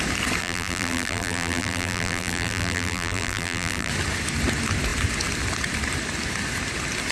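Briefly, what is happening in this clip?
Steady rain falling on a tent's fabric, many separate drops ticking over a continuous wash of rain, with a low rumble of wind underneath.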